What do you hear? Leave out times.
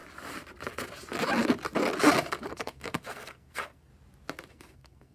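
Hands handling a filled rubber balloon over a tray of foamy slime: crinkling, crackling noise in two long stretches.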